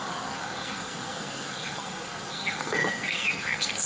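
A small songbird sings a short phrase of whistled chirps and curling notes a little under three seconds in, over faint outdoor background hiss, with one sharp click at the start of the phrase.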